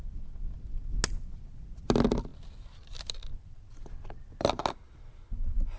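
Hands working the coax cable and plastic antenna fittings: several sharp, irregular clicks and scrapes over a steady low rumble.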